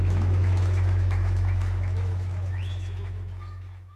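A low steady hum from the stage sound system left after the band's last note, under faint outdoor ambience, with a brief rising high chirp about three seconds in; everything fades out toward the end.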